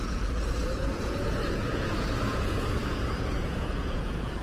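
Road traffic with the low, steady rumble of a motor vehicle's engine running nearby.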